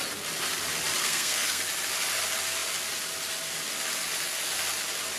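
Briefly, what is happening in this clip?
Shark stick vacuum running with a steady motor whine.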